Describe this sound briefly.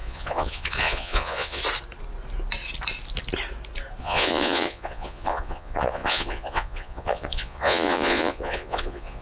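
Close-miked eating sounds: spicy noodles slurped up in long pulls several times, between wet chewing and biting into braised meat.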